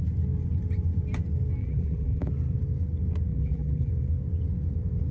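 Cabin noise inside an Airbus A350-900 taxiing: a steady low rumble of the idling engines and rolling airframe, with a constant hum and a few faint clicks.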